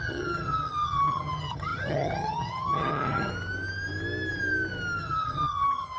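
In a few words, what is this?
police siren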